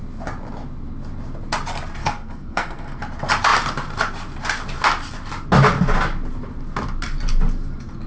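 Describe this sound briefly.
Light clicks and knocks of trading cards and a cardboard card box being handled on a glass display counter.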